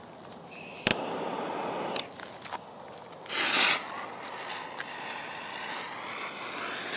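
Ground spinner firework hissing as it spins on concrete. It starts hissing about half a second in with a sharp click, flares to a much louder hiss about three seconds in, then settles into a steady hiss.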